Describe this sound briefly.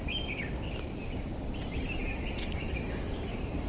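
Outdoor woodland ambience.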